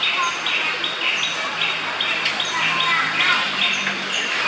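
Bird calling over outdoor background: a steady run of short, high repeated notes, about two or three a second, with fainter, higher notes between them.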